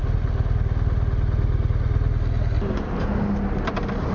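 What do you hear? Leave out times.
BMW R1200GS boxer-twin motorcycle engine running on the move, a steady low rumble from the under-seat microphone.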